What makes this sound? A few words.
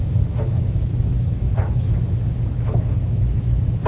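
wrench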